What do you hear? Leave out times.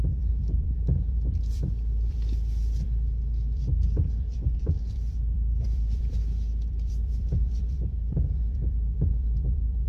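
Steering-column universal joint knocking and clicking irregularly as the steering wheel is worked back and forth, over a steady low hum. The knocks are the sign of play in the joint, whose cross (croisillon) is worn.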